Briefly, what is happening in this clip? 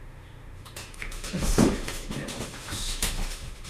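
Handling noise.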